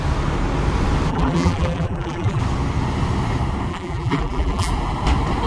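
Steady low rumble of road traffic and industrial plant noise, with a faint knock or two near the end.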